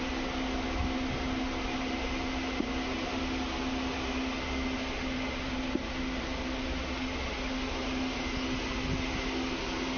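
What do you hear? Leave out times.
Steady running noise inside a non-AC Indian Railways coach: an even rumble and hiss with a constant low hum, broken by short sharp knocks at irregular intervals.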